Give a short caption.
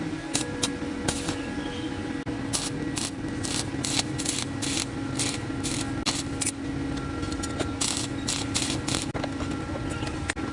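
Stick (arc) welding: short spells of the welding arc crackling as steel pipe legs are tack-welded to a flat-bar frame.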